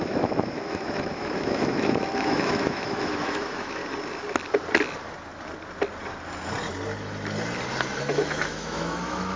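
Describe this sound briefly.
Riding noise on a bicycle-mounted camera: a steady rush of wind and road noise with frequent knocks and clicks.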